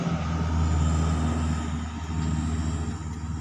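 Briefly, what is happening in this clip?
Diesel engine of a Mitsubishi Canter light truck driving past close by.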